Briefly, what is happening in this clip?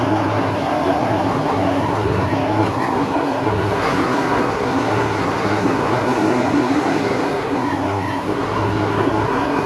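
09-3X track tamping machine running, its diesel engine and hydraulics giving a steady loud drone and hum.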